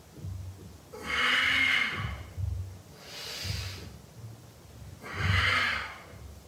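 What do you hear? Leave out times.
A man's hard breathing during repetitions of a lying core exercise.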